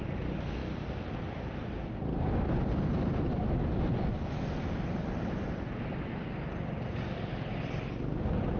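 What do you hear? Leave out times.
Go-kart running at speed, heard from the kart's onboard camera.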